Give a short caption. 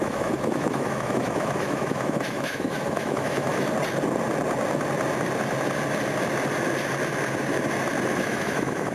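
Steady rushing road and wind noise of a moving car, mixed with the rumble of a slow freight train of tank wagons and container flat wagons rolling alongside.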